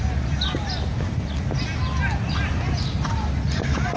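Hoofbeats of a trotting horse on the sand footing of a dressage arena: a few soft, irregular thuds over a steady low background rumble.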